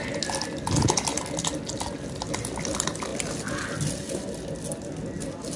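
Ginger garlic soup being poured from a plastic microwave bowl into a glass bowl, splashing and dripping steadily as it fills.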